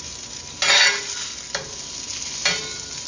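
Arepas sizzling in melted butter in a cast iron pan, with a metal spatula scraping and knocking against the pan as they are turned. The loudest scrape comes about half a second in, with a few short knocks near the end.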